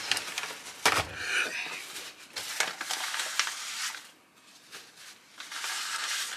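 Paper sandwich wrapper and bag crinkling and rustling as they are handled, in uneven spells, with a sharp knock about a second in.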